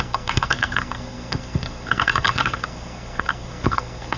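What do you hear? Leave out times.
Fast touch-typing on a Skyloong GK61 Pro 60% mechanical keyboard during a typing-speed test.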